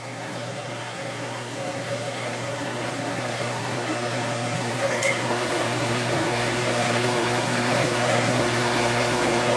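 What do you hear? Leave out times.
AC TIG welding arc buzzing on a 7075 aluminum joint. A steady hum comes first.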